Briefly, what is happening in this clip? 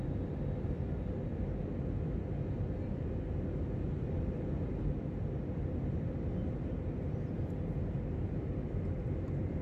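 Jet airliner cabin noise in flight: the steady rush of the engines and airflow heard from a window seat, heaviest in the low end, with a faint steady hum.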